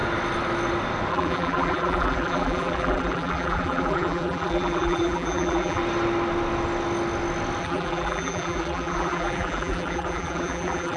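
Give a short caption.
Jet engines of a Boeing 767 taxiing at low thrust.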